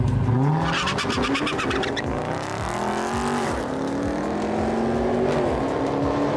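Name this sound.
race car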